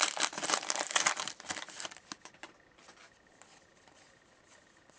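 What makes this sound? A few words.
card pack wrapper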